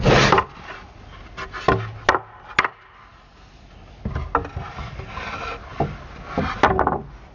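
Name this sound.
handsaw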